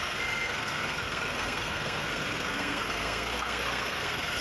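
Dump truck's diesel engine running steadily while the raised bed tips its sand-and-gravel load out through the open tailgate.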